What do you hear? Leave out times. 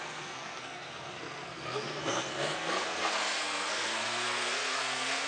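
Off-road 4x4's engine revving hard under load as it climbs a muddy rut.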